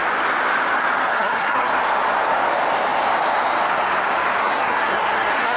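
MBTA commuter rail diesel locomotive hauling a passenger train slowly through the yard: a steady, even running noise of engine and wheels over city background.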